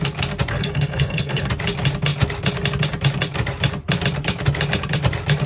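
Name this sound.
typewriter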